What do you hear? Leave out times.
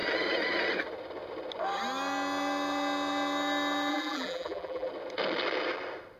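True Heroes 1/16-scale M1A1 Abrams RC toy tank running on pavement.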